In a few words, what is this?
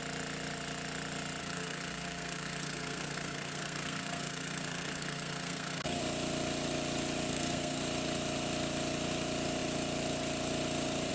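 water pump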